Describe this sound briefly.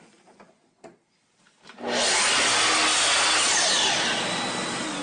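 A few light handling clicks.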